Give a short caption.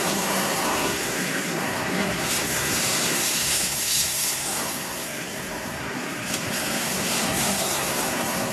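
Vacuum cleaner running with a crevice tool worked back and forth over plush carpet, the suction noise swelling and fading with each stroke.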